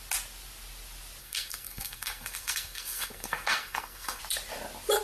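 Pages of a picture book being handled and turned: a sharp click about half a second in, then a run of soft paper rustles and taps.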